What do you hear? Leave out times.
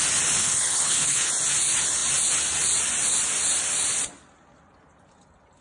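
A jet of water sprayed onto a car windscreen that has a protective coating, a loud steady hiss of spray on glass.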